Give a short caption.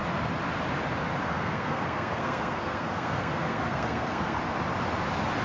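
Steady rumble of road traffic on the elevated highway.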